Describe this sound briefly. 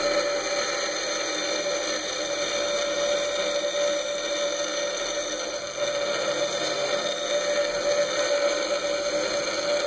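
Bench grinder running with a steady whine while a steel hex key is pressed against the spinning grinding wheel, grinding metal with a continuous rasp.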